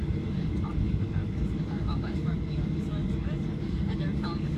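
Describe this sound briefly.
Cabin noise of a Boeing 737 airliner taxiing: a steady low rumble and engine hum.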